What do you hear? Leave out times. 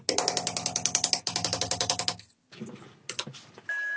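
Small workshop sounds of thin sheet steel being worked by hand into a box: a run of quiet clicks, taps and scrapes as it is marked, bent and handled.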